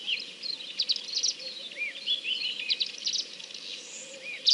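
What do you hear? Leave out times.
Wild songbirds chirping and calling together, a dense run of short high chirps and quick rising and falling whistles that overlap throughout, over a steady background hiss.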